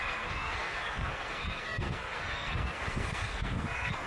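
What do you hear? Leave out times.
Seabird colony calling: a dense, continuous chorus of short overlapping calls from many birds, with irregular low rumbling gusts of wind on the microphone.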